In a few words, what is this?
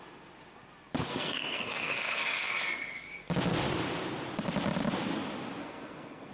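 fireworks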